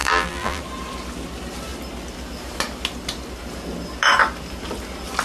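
A few taps and clinks of a wooden spoon and a small metal bowl against each other and the rim of a metal pan as chopped culantro is knocked out into the rice. A sharp tap comes just after the start and a brief louder clatter about four seconds in.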